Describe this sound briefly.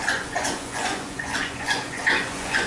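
A dog lapping water from a bowl.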